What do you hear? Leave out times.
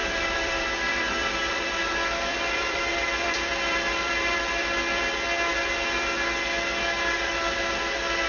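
Apple Xserve server's cooling fans spinning up at power-on.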